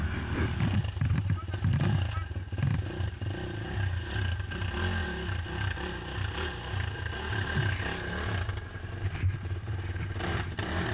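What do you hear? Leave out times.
Off-road enduro motorcycle engine running and revving unevenly as the bike climbs a rutted, muddy trail, with sharp knocks and clatter from the rough ground.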